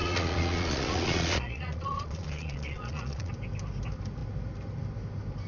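Busy shop sound with voices and steady chiming tones, which cuts off abruptly under one and a half seconds in. A low, steady car-cabin rumble with brief snatches of speech follows.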